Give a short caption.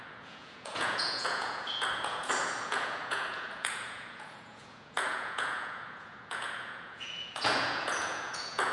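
Table tennis rallies: the celluloid-type ball clicking sharply off rackets and the table in quick alternating strokes.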